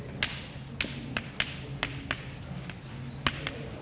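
Chalk writing on a chalkboard: a string of faint, irregular taps and short scrapes as each letter is struck onto the board.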